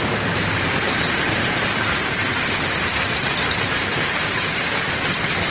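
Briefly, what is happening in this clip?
Jute mill processing machinery running steadily.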